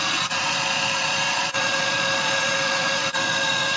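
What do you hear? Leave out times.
Handheld hair dryer running steadily, a continuous rush of blown air with a steady hum, with three very brief dips in level.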